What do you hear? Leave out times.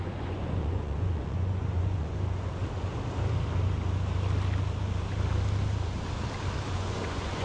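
Ocean surf breaking and washing up over the shallows, a continuous hiss that swells and ebbs with each wave. Wind buffets the microphone through most of it as a low, fluttering rumble.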